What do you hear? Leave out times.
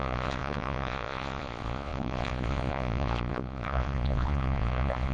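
Wind buffeting the microphone over sea water sloshing around a small outrigger fishing boat, with a few light knocks scattered through.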